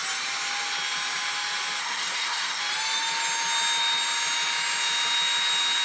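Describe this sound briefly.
Electric drill spinning a magnetically levitated flywheel alternator up to speed: a steady motor whine that steps up in pitch several times as the drill speeds up.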